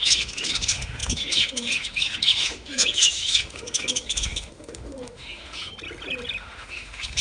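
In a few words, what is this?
budgerigar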